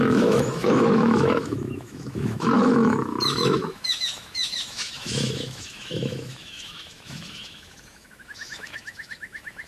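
Two male lions fighting, growling and roaring in loud harsh bursts for about four seconds, then two shorter growls. Near the end a faint rapid chirping starts.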